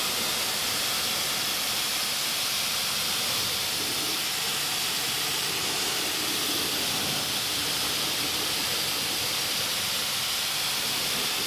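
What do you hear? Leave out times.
Stiff-bristled detail brush scrubbing foamy engine cleaner over a plastic engine cover in quick back-and-forth strokes, with short pauses.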